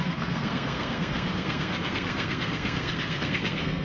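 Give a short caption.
Steam locomotive 50 3673, a German class 50 2-10-0, running with its train: a loud, steady rumble of wheels and running gear on the rails.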